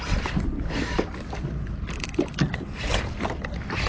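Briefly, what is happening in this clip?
Water lapping and splashing irregularly around a small boat's hull, over a low wind rumble on the microphone.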